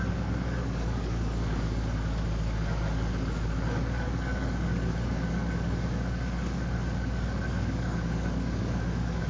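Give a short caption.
Holder compact tractor's engine running steadily while mowing, with a steady high whine over the engine drone.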